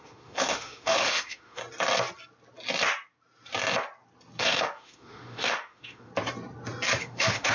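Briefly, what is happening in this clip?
Chef's knife chopping through a sweet onion onto a cutting board, dicing it fine.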